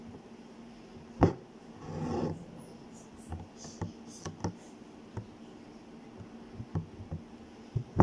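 Light handling noises on a stretched embroidery fabric: soft scratches and rustles, with two sharp knocks about a second in and near the end.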